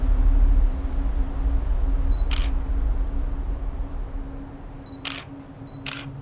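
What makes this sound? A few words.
camera shutter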